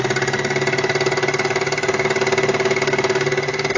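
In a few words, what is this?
felting machine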